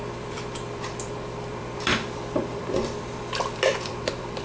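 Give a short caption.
Plastic measuring spoon knocking against a stainless steel mixing bowl while grated ginger is scraped into it.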